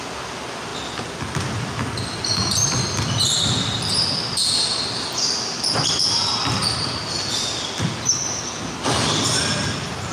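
Basketball dribbling on a hardwood gym floor, with many short high sneaker squeaks as players cut and stop, in a large echoing gym. A sharp thud about eight seconds in.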